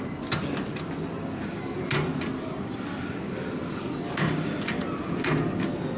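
Push buttons on a train departure board control panel being pressed one at a time: about half a dozen sharp separate clicks over a steady room hum.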